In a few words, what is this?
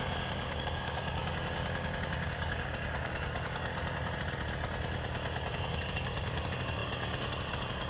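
moped engine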